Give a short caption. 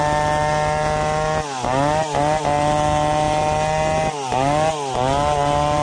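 Large 070-type two-stroke chainsaw ripping lengthwise through a hard acacia mangium log at full throttle.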